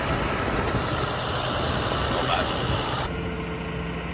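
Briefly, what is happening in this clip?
New Holland tractor's diesel engine running steadily.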